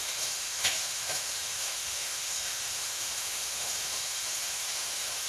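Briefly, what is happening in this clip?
Food sizzling steadily on a tabletop grill, with a few light clicks of tongs and cutlery.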